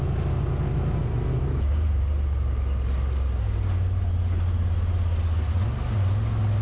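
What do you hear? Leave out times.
Side-by-side UTV engine running under way, its pitch stepping up and down as the throttle changes.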